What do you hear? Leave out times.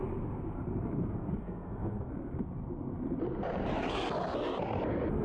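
Skateboard wheels rolling and carving on smooth concrete in a skate bowl.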